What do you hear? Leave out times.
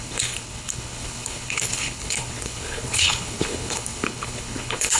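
Close-miked chewing and mouth sounds of someone eating soft tiramisu cake, with many irregular sharp wet clicks and smacks. A faint steady low hum runs underneath.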